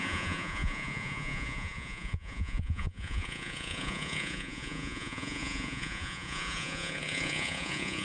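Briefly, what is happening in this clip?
Motocross dirt bike engine running hard, heard on board, its note rising and falling as the rider accelerates and backs off over the track, with chassis clatter throughout.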